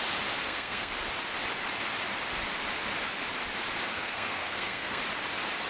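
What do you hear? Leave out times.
Steady rush of waterfall water pouring and splashing over rock.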